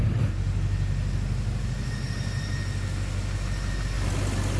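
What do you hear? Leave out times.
Duramax LMM 6.6-litre V8 turbodiesel running with a knock, described as "so loud now". The knock is still there after a new torque converter and billet flexplate were fitted; the owner is chasing injector knock or a cracked flexplate as the cause.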